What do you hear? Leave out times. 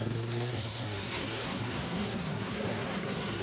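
Pressure washer running: a steady motor-and-pump hum under the hiss of a water jet spraying onto a car.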